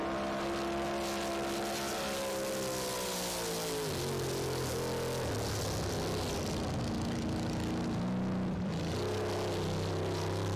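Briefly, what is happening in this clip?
Racing powerboat engine running hard at speed.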